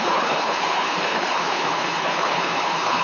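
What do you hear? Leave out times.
Steady whir of an electric motor on honey-extraction equipment, running at an even pitch with a constant hum.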